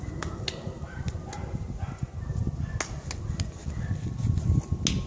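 Dry fallen leaves crackling underfoot as a person shifts his weight, with scattered sharp crackles over a low rumble.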